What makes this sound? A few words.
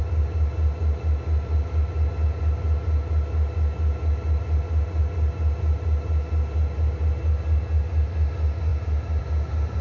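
diesel locomotive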